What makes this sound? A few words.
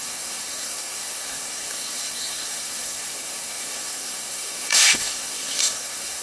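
bow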